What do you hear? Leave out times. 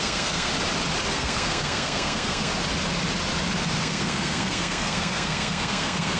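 Shallow, low-flowing forest creek running over small rock steps and cascades.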